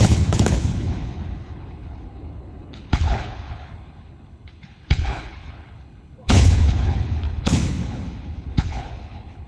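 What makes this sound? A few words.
fireworks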